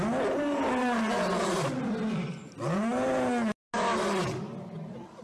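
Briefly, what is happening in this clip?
Male lion roaring.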